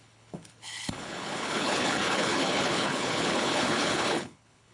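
Handheld gas torch being lit and run: a hiss of gas, a sharp igniter click just after a second in, then the flame burns with a steady rushing noise for about three seconds and shuts off suddenly. It is heating the soldered joint of the brass nozzle.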